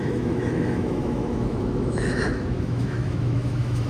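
Steady low mechanical hum from a passenger train standing at the platform, with a brief soft noise about two seconds in.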